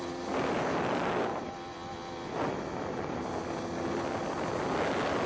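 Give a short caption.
Single-cylinder two-stroke engine of a Yamaha TZR / MBK X-Power motorcycle bored to 90 cc, running under way.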